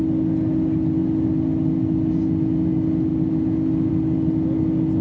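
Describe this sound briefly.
Boeing 747-400 cabin noise during the climb after takeoff: the steady drone of the four turbofan engines and rushing air, with a strong steady low hum over a dense rumble.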